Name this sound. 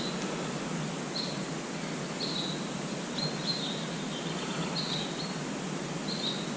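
bird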